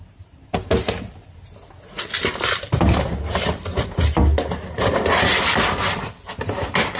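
Handling noises from a small plastic pill container and medicine boxes: sharp clicks and knocks with rustling, starting about half a second in and busiest in the middle.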